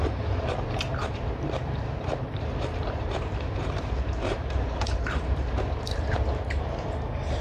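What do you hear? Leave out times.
Hand mixing rice and chicken curry on a metal plate, and eating: soft squishing and scattered clicks of fingers and food against the plate, with chewing, over a steady low hum.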